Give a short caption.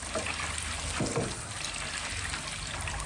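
Peeled hard-boiled eggs deep-frying in hot oil in a wok, a steady sizzle, with a few knocks of a spatula against the pan.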